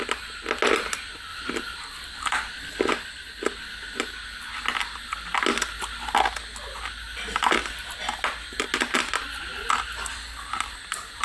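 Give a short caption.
Close-miked chewing of a hard, brittle food: a run of sharp, irregular crunches, sometimes two or three in quick succession, as the mouthful is bitten and ground down.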